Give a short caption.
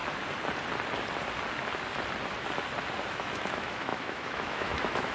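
Heavy rain falling steadily, an even hiss with scattered sharper drop hits.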